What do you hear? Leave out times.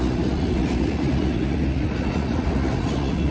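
Freight train cars rolling past on the rails in a steady, loud rumble, with a few brief high-pitched wheel squeals.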